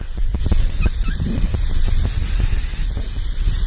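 Aerosol cans of silly string spraying with a hiss, over a low rumble and scattered knocks.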